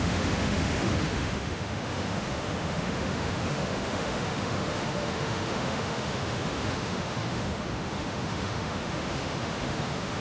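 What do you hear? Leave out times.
Glacial meltwater creek rushing through a narrow rock canyon in whitewater rapids.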